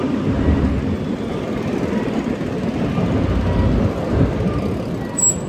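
Road traffic on a city street: a steady rumble of passing vehicles, with a brief sharp high-pitched squeak about five seconds in.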